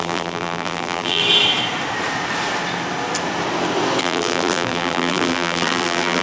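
Steady road traffic noise that grows louder about three and a half seconds in, with a short high beep about a second in.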